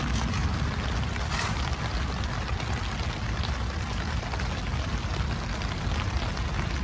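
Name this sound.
firewood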